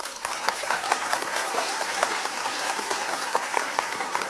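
Applause, a steady dense clatter of many hands clapping, with a quick run of short repeated notes sounding through it for most of its length.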